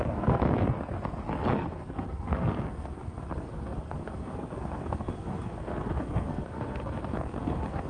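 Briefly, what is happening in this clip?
Wind buffeting the microphone.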